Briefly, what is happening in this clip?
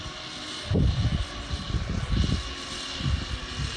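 Zipline trolley pulleys running along the steel cable, a steady whir that grows slowly louder as the rider approaches. Low gusty rumbles come and go underneath.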